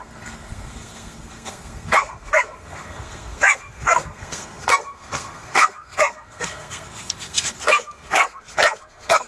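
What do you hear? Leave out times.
Large black dog barking.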